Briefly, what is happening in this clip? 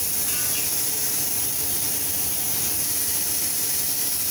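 Paint spray gun hissing continuously as it sprays red paint onto LPG cylinders, with a steady low hum underneath.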